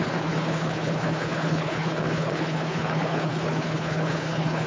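Steady low machine hum with a constant hiss, like a ventilation fan running in the room; it does not change in pitch or level.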